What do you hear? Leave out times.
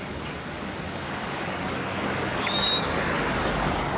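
Birds chirping in short calls over a steady background noise that grows steadily louder.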